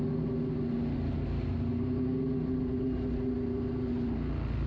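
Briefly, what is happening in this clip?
Stand-up jet ski engine running at a steady high speed with water rushing past.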